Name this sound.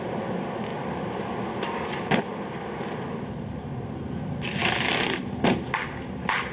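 soap shoes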